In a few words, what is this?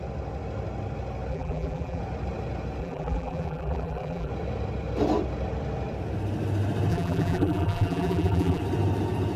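rolling machine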